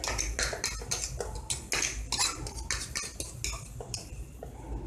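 Metal fork tapping and scraping minced garlic out of a small plastic tub into a pot, a quick run of sharp clicks that thins out after about four seconds.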